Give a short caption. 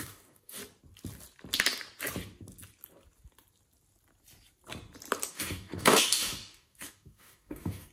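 Glossy slime being squished, stretched and folded by hand in a glass dish, giving irregular sticky clicks and pops, with several louder clusters of popping.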